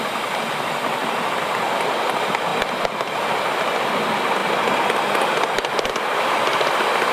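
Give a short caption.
Miniature steam tank locomotive 5806 and its train pulling away and running along the track, heard from on board.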